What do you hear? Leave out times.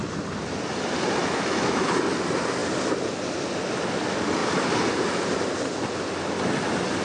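Wind blowing on the microphone over choppy river water, with waves washing and a low steady hum underneath.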